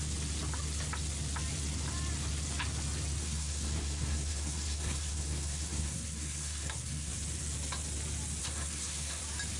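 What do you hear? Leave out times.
Stir-frying in a wok: food sizzling in hot oil with a steady hiss, scattered clicks and scrapes of the spatula, over a steady low hum.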